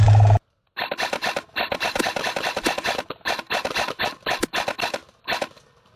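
Airsoft rifle firing on full auto in several rapid bursts of sharp clicking shots for about four and a half seconds, starting about a second in. Before that, a loud steady sound cuts off abruptly in the first half-second.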